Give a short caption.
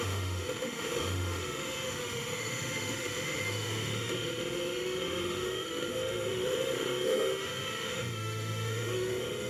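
Motorcycle engine running while riding, its pitch rising and falling with the throttle.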